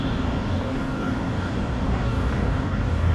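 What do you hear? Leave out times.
Steady low rumble of street traffic.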